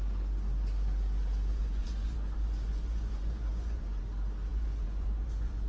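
Steady low hum of a stationary VIRM electric train, its onboard equipment running while it stands at a platform, with a couple of held tones through it.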